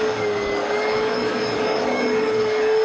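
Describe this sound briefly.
Oreck XL2 upright vacuum cleaner running continuously, with a steady motor whine over the rush of air.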